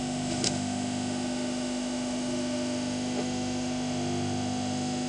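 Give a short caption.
Steady motor hum of running workbench equipment at a constant pitch.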